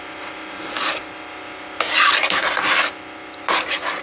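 A spoon stirring thick, creamy steel-cut oatmeal in a slow cooker's crock, a wet scraping rasp. A faint stroke comes about a second in and a louder one from about two to three seconds, with a light click of the spoon against the pot.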